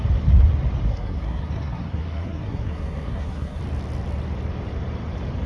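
Steady low outdoor rumble, with a louder surge of rumble just under half a second in.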